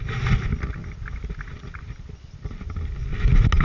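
Wind buffeting and handling rumble on a body-worn action camera's microphone, uneven and dipping in the middle, with a sharp thud near the end.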